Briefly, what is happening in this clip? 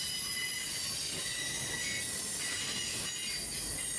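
A train rolling past with its wheels squealing against the rails: thin, high squeals that shift and come and go over the steady rumble of the cars.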